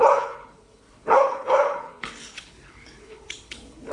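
A dog barking four times: one bark, a quick pair about a second later, and one more near the end. Light clicks of cutlery on a plate come between the barks.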